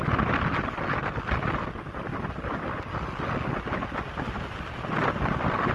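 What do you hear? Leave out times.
Wind rushing over the microphone of a moving motorcycle, mixed with road and engine noise.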